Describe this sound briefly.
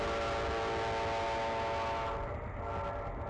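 A train's locomotive air horn sounding a series of long and short blasts as it approaches. The pitch drops as the locomotive passes close by, which is the loudest moment.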